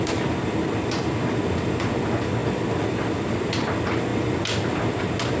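Hotpoint Ultima S-Line tumble dryer running a standard cottons cycle: a steady hum from the drum and fan. Irregular light clicks and taps come from the tumbling load striking the drum, about five of them, the sharpest nearly four and a half seconds in.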